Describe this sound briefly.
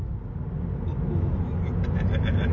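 Road and tyre noise inside the cabin of a Tesla electric car at speed: a steady low rumble with no engine note.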